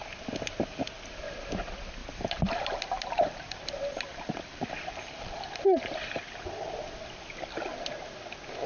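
Underwater sound through a submerged camera: a low wash of water with scattered small clicks and knocks, and one sharp knock about two seconds in. About five and a half seconds in there is a short, loud, muffled vocal sound that falls in pitch: a snorkeler's voice heard through the water.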